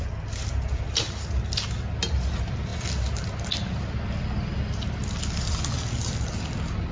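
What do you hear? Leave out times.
Fingers kneading and mixing cooked rice with fried neem leaves on a steel plate: soft wet squishing, with a few small sharp clicks against the plate scattered through, over a steady low hum.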